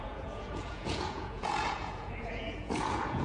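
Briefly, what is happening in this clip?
Frontenis rally.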